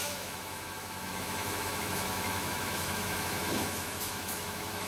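Continuous namkeen fryer and conveyor line running with a steady mechanical hum, with a couple of brief knocks, one at the start and one near the end.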